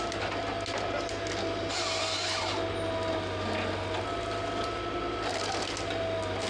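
Malwa 560H forestry harvester running, its engine humming steadily under a hydraulic whine as the crane swings the Log Max 928 felling head. A burst of hiss comes about two seconds in, and a cluster of sharp cracks near the end as the head closes on a tree.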